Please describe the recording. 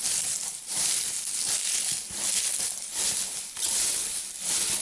Sound effects > Other
recorded on a Zoom H2n